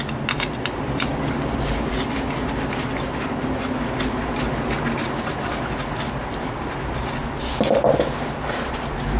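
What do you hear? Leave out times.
Irregular clicks, clinks and knocks of metal and plastic fan parts being handled and set down while an electric fan is taken apart by hand.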